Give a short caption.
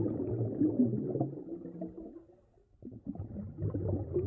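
A snorkeler breathing slowly and heavily through a snorkel, heard muffled through the underwater camera.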